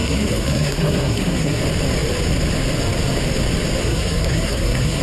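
Steady low rumble of a car idling, picked up by a camera mounted on the car's hood.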